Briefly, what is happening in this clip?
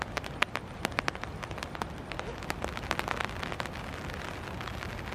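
Rain falling, with sharp drop clicks close to the microphone, as a diesel-hauled passenger train approaches and crosses a long railway bridge.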